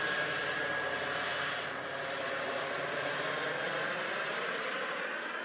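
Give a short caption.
Radio-controlled model helicopter in flight: its motor whine and rotor noise sweep in pitch as it passes overhead.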